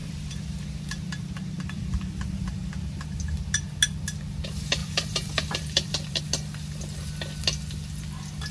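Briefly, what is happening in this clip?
Oil sizzling in a wok over a wood fire.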